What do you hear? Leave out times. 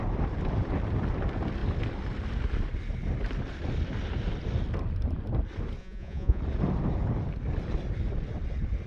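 Wind noise on a GoPro's microphone as a mountain bike rides a dirt and gravel trail, with tyres crunching and the bike knocking and rattling over rough ground.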